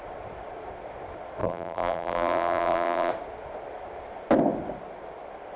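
Cordless drill-driver runs for about a second with a steady whine, driving a screw into the holster shell. About a second later comes one loud, sharp knock as the drill is set down on the wooden workbench.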